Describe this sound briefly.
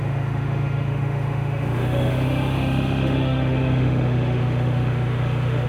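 ATV engine running at a steady, constant pitch while being ridden along a dirt trail.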